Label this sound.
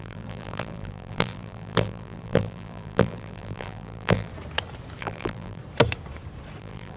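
hand saw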